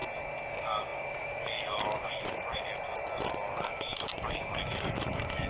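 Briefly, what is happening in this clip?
An amateur radio transceiver's speaker receiving on HF, with garbled sideband voices and keyed Morse code tones, heard over the bicycle's riding noise.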